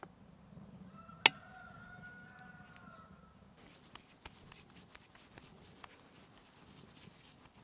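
A rooster crows once, about half a second in, just as a sharp click sounds. From about three and a half seconds in come soft, quick crackles of hands rubbing crumbly cottage cheese and flour together over an enamel bowl.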